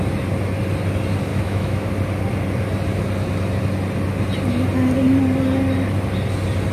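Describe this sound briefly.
Steady low hum with a background hiss.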